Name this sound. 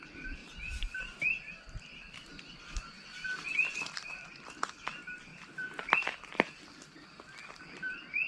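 frog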